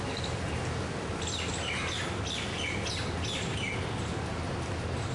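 Birds chirping in a quick run of short calls over a steady low hum.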